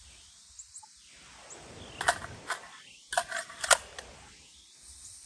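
Metallic clicks and rattles of an AR-15 rifle with a golf ball launcher attachment being handled and loaded. There are two sharp clicks a little over two seconds in, then a quick cluster of clicks around three and a half to four seconds.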